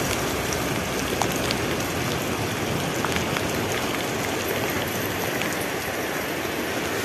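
Steady hiss of rain and wet bicycle tyres rolling on a rain-soaked paved path, with scattered faint ticks of drops and a few small knocks near the end.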